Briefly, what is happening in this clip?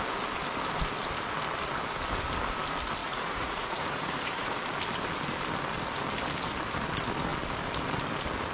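Heavy rain falling steadily on roofs and ground and dripping from the eaves.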